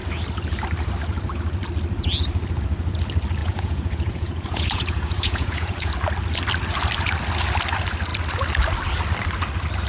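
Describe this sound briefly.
Sea water washing over the sand at the shoreline, over a steady low rumble.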